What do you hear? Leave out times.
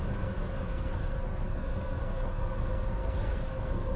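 Volvo semi truck driving: a steady drone of engine and road noise, a low rumble with a few constant tones above it that does not change.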